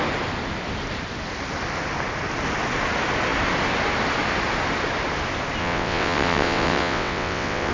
六塊厝, Tamsui Dist., New Taipei City - at the seaside
Sound of the waves
Zoom H2n MS+XY
New Taipei City, Tamsui District, 16 April 2016, ~07:00